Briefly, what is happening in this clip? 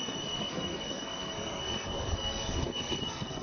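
Steady machinery roar with a constant high whine, heard from a cruise ship's open upper deck, with gusts of wind buffeting the microphone.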